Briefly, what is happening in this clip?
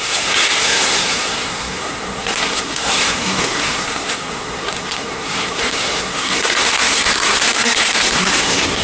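Honey bees buzzing in a steady, massed hum around a wild comb being handled.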